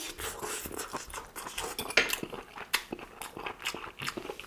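Close-up chewing of squid tagine: a run of wet mouth clicks and light crunches.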